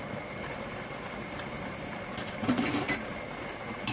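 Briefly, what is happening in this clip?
Electric stand mixer running steadily with a thin motor whine, its whisk beating meringue in the bowl.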